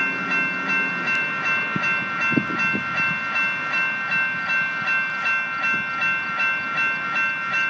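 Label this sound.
crossing bell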